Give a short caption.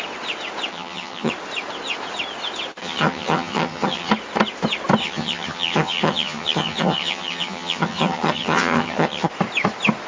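Chickens clucking throughout.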